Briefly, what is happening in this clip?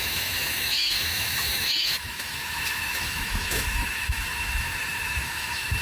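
Countryside ambience with a steady high-pitched insect drone.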